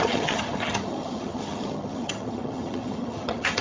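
Clear plastic stamp sheet crackling as a clear stamp is peeled off it: a sharp crackle at the start, then a few scattered clicks, over a faint steady hum.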